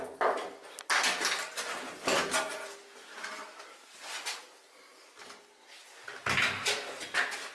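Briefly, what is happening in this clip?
Irregular knocks, scrapes and clattering of a door and loose wood being handled and shifted, in a small echoing room.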